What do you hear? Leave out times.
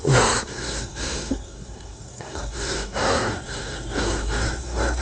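A man breathing heavily in irregular rasping, wheezing breaths and gasps, a dozen or more, over the steady chirring of night insects.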